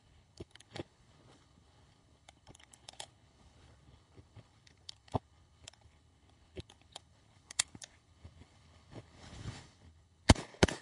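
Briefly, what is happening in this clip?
SAR 38 revolver being loaded with small metallic clicks.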